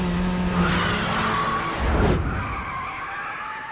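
Two race cars, a Mazda RX-7 FC and a Mitsubishi Lancer Evolution III, drifting hard through a corner: engines running at high revs with loud tyre squeal and skidding. A brief falling whoosh comes about two seconds in, and steady high squeal tones follow.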